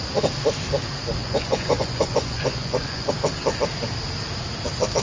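Long-tailed macaque calling during mating: short, clucking calls in quick runs of several a second, coming in four bursts.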